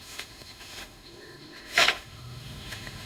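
Steady high insect drone over quiet outdoor ambience, with a few faint ticks and one loud short noise about two seconds in.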